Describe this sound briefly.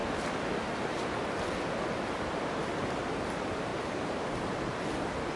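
Strong wind rushing through the leafy forest canopy, a steady surf-like rush of moving leaves and branches.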